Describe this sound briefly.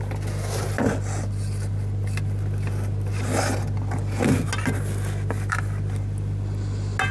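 Metal cookware at the oven knocking and clanking: several separate sharp knocks.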